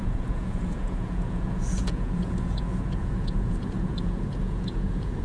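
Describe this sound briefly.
Car driving: steady low rumble of the engine and tyres on the road.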